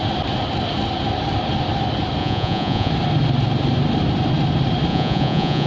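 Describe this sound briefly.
Concrete mixer truck's diesel engine and turning drum running steadily, with a constant whine over the drone while it discharges concrete.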